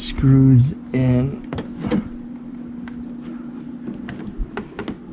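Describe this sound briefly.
Quick runs of light clicks and ticks as the truck's headlight and front-end trim pieces are pushed and clipped back into place by hand, over a steady low hum.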